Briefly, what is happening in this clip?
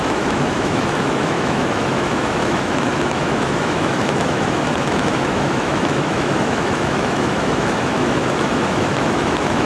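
Steady rain falling, a continuous even hiss.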